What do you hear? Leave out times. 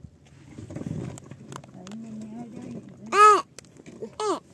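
Scattered knocks and clatters of broken blocks and timber being handled while rubble is cleared.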